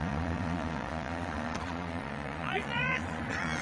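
Steady low road and engine noise inside a car's cabin, with a faint click near the middle.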